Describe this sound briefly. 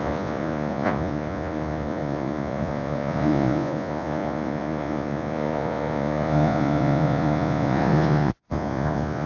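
Heavy diesel site machinery running steadily.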